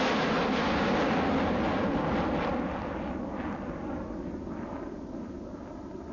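A large formation of military helicopters flying low overhead, the rotor and engine noise loud at first and fading steadily as the nearest ones pass.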